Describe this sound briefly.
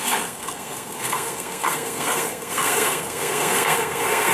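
Stage curtains being drawn open along their rail.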